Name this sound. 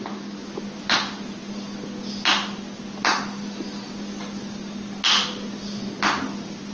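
macaw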